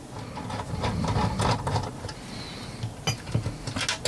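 Handling noise from the metal case of a Toyota Denso engine ECU being turned over on a cutting mat: a soft faint shuffle, then a few light clicks and taps of the case, the sharpest near the end.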